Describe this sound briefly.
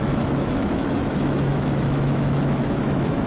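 Motorcycle ride heard through the bike's own mirror-mounted camera: a steady rush of wind and road noise over the engine, whose note rises and falls with speed.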